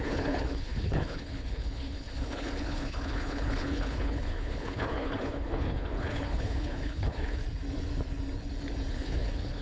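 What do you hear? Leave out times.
Norco Torrent Steel hardtail mountain bike rolling down a dirt trail: a continuous rumble of tyres on the ground and wind on the microphone, with a steady hum throughout and scattered small knocks and rattles from bumps.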